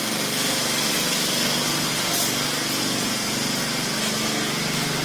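Small lawnmower engine running on a motorised shopping cart as it is ridden, its pitch wavering up and down.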